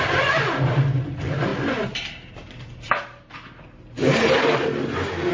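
Plastic packing strap being cut and dragged out from around a washing machine's packaging: two long rasping scrapes of about two seconds each, with a single sharp click between them.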